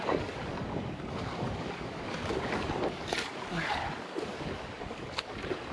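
Wind buffeting the microphone over sea water lapping against rocks, with a small splash about three seconds in as a released wrasse drops back into the water.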